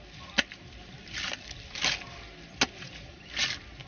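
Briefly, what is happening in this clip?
A metal shovel scraping and slapping through wet brick clay in repeated strokes.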